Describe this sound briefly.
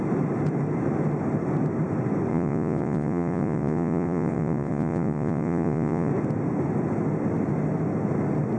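Cabin noise of a Boeing 777-200 heard from a seat over the wing during the takeoff roll and liftoff: a steady, loud rush of engine and air noise at takeoff thrust.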